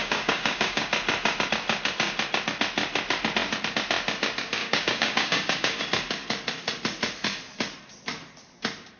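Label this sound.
clicking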